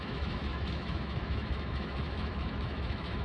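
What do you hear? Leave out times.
Diesel locomotive's engine idling with a steady low rumble while it is turned on the roundhouse turntable. Four short hisses of released air break through.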